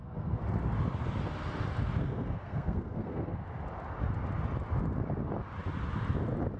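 Wind buffeting the microphone of a camera on a moving bicycle as a steady low rumble, with cars swelling past twice, about one and a half seconds in and again about five and a half seconds in.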